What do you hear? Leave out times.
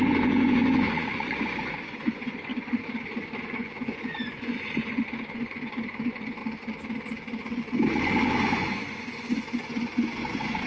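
Mitsubishi light truck's diesel engine labouring at low speed, with a steady rapid clatter and rattle from the loaded truck as it rocks over ruts.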